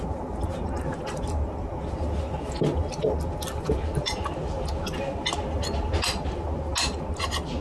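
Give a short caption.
A metal spoon clinking and scraping against a ceramic bowl at scattered moments, with soft chewing of rice porridge, over a low steady hum.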